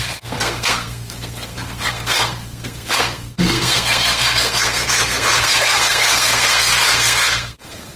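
Pine picture frame being sanded by hand with a sanding block: a few separate strokes at first, then a little before halfway a fast, steady back-and-forth scrubbing that stops suddenly near the end.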